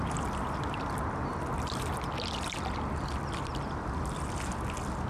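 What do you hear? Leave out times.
River water lapping at the shore in irregular small splashes and clicks, a few sharper ones standing out, over a steady low rumble of traffic crossing the bridge.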